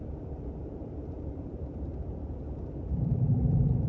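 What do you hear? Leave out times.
Dodge Ram 3500 pickup cruising on the highway, heard from inside the cab: a steady low rumble of engine and tyre noise.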